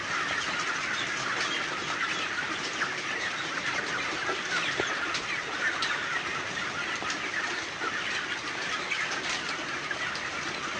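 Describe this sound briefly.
A large flock of broiler breeder chickens clucking and calling together in a steady, dense din, with scattered sharp clicks. The feed-restricted birds are crowding the feeders at feeding time.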